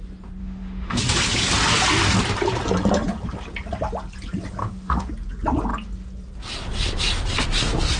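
Water poured into an empty fibreglass cockpit locker, splashing and then gurgling as it runs down the drain hole to check that the locker drains. From about two-thirds of the way through, a quick even rhythm of scrubbing strokes: a brush on a teak deck.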